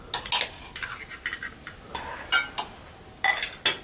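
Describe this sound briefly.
Metal cutlery clinking and tapping against dishes in scattered, irregular strokes.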